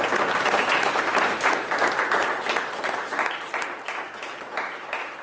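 A roomful of people applauding, many hands clapping at once; the clapping eases a little over the last few seconds.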